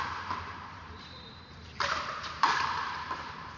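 Frontenis ball hit three times, cracking off the racket strings and the concrete front wall, each hit ringing out in the large covered frontón court.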